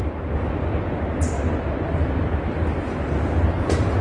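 Low, steady rumble of outdoor background noise on a handheld recording, with a brief high chirp about one and a half seconds in and a short click near the end.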